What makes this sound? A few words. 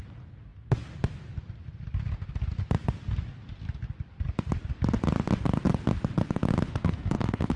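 firecracker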